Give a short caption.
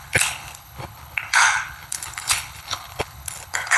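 Hands pulling apart and stretching sticky, glitter-flecked yellow slime taken from a pineapple-shaped squishy toy: irregular crinkling, crackling and sticky clicks.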